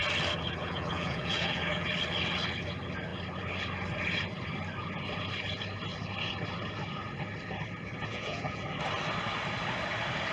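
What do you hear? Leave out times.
Class 52 'Western' diesel-hydraulic locomotive D1015 running under power as it approaches.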